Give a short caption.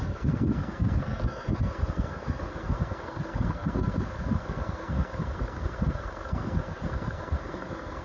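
Wind buffeting the microphone in irregular low rumbles that rise and fall, over a faint steady high tone.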